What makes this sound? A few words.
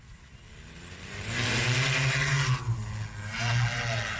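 drone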